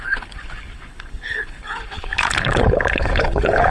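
Otters splashing into a pool and swimming close past a half-submerged camera, with loud sloshing and gurgling water from about two seconds in. Before that there are a few short, high, wavering chirps.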